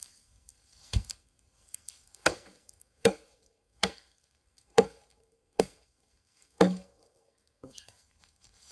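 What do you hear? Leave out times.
Sharp blows on old wooden boards and logs.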